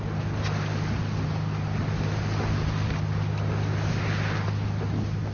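Sailboat under way: a steady low engine hum, with wind on the microphone and water washing along the hull.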